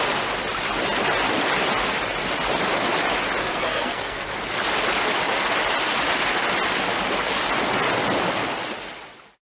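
A rushing, surf-like noise that swells and ebbs every few seconds, then fades out quickly shortly before the end.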